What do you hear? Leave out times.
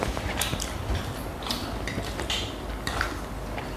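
Metal forks clicking and scraping against stainless steel plates as noodles and pasta are picked up, in scattered irregular clicks over a low steady hum.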